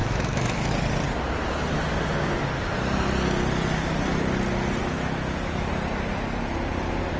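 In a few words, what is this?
road traffic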